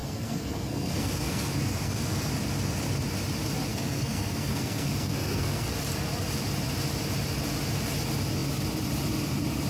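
Steady rushing splash of a park fountain's vertical water jet falling into its basin, with a low steady hum underneath.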